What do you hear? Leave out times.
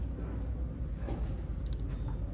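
Sliding doors of an Otis Elevonic 411M lift moving over a steady low hum.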